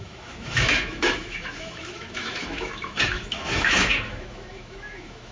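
A utensil clinking and scraping against a metal stockpot as wet cooked noodles are lifted out, with a little water sloshing. There are sharp knocks about a second in and again shortly after, then a busier cluster three to four seconds in.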